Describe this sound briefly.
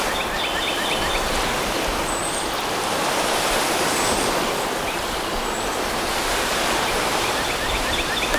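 Waves washing steadily onto a shore, swelling and easing.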